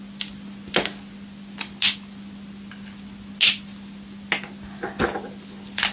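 Plastic Copic alcohol markers clicking and clacking as they are capped, put down and picked up: a string of about ten sharp clicks, the loudest about three and a half seconds in.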